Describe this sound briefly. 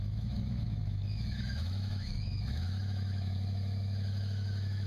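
Old Dodge Power Wagon truck engines running and revving under load as the trucks crawl through deep mud, the engine pitch rising and falling.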